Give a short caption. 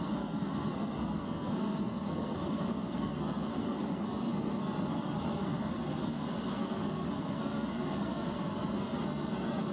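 Jet airliner engines and airflow running steadily, heard inside the passenger cabin as an even low hum.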